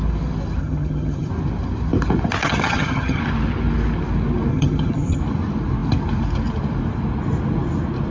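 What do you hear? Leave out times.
Fireworks going off in the distance.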